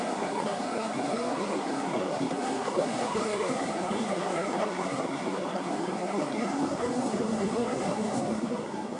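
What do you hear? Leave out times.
Long freight train of tank wagons rolling past on the rails, a steady loud noise of wheels and wagons.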